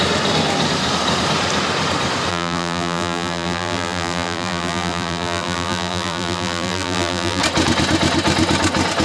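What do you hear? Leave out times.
Arctic Cat 650 TRV ATV engine idling steadily.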